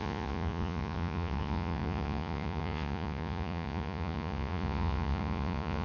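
Heavy diesel engine of a railway track machine running steadily, with a constant low hum and no change in pitch.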